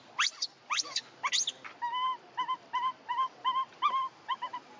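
Baby macaque crying: four shrill screams that sweep sharply upward, about two a second, then from about two seconds in a run of short, even whimpering calls, about three a second, that stop shortly before the end.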